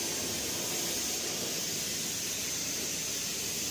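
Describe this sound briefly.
Sandblasting nozzle firing abrasive grit at a sheet of glass on compressed air: a loud, steady hiss.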